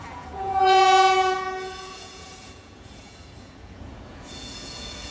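Horn of an approaching Indian Railways locomotive: one loud, steady blast about a second and a half long, starting about half a second in. Near the end a fainter, higher note with a hiss begins.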